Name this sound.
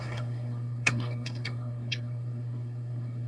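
handling noise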